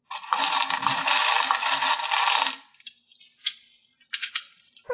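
Small plastic pearl beads rattling against each other and the metal muffin tin as a hand scoops through them for about two and a half seconds, followed by a few scattered clicks.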